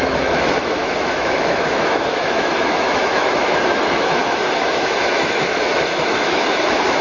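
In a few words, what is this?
passenger train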